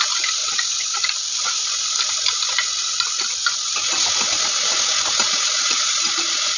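Onions and fresh ginger-garlic-tomato-chilli paste sizzling steadily in hot oil in a stainless steel pan, with many small crackles and pops, while a spoon stirs them.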